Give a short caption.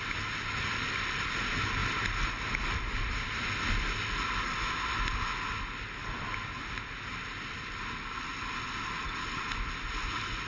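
Skis sliding and scraping over packed snow with wind rushing past, a steady hiss that rises and falls in waves, with a few small clicks.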